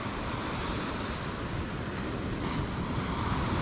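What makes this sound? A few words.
surf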